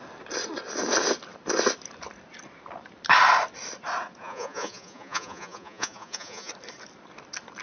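Close-miked mukbang eating of saucy fire noodles and a sauce-coated piece of meat. A few loud wet slurping and biting bursts come in the first half, the loudest about three seconds in. Then comes wet chewing with many small smacking clicks.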